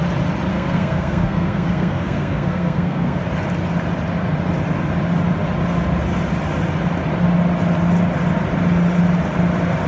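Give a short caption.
Motor yacht engines running as the boat cruises past at low speed.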